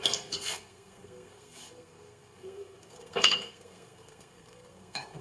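Metal parts knocking together: a few sharp metallic clanks and clinks, the loudest about three and a half seconds in, as a car's half shaft is worked into the front wheel hub.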